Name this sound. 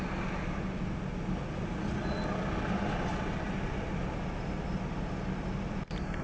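street traffic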